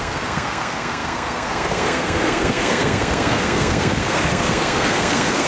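Rushing floodwater of the swollen Ebro, a steady wash of water that gets louder about one and a half seconds in, with wind buffeting the microphone.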